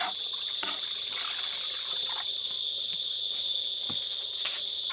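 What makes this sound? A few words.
rooster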